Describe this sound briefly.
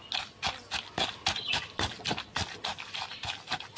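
Pestle pounding curry paste in a granite mortar.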